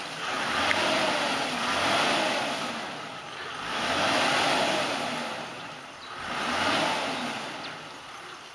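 A four-wheel drive's engine revving up and easing off several times as it pushes through deep water.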